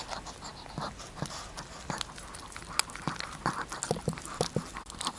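A Chihuahua mother licking a newborn puppy: faint, irregular wet licks and small smacking clicks. The licking massages the pup to stimulate its first stool.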